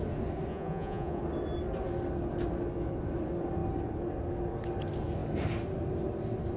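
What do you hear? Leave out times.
Trolza Megapolis trolleybus heard from inside the passenger cabin while driving: a steady hum from the electric drive with a held tone, over continuous road rumble.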